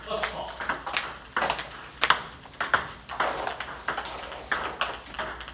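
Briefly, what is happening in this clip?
Table tennis multiball practice: a rapid, irregular run of sharp clicks as celluloid-type plastic balls are struck by rubber-faced paddles and bounce on a STIGA table.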